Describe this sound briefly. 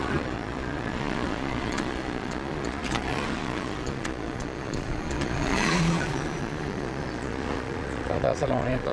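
Car engine and road noise heard from inside the cabin while driving, a steady low hum with a few swells of rushing noise that rise and fade.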